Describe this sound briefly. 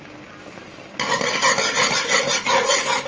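A metal spoon stirring and scraping in a pot of bubbling coconut milk with salt mackerel and vegetables.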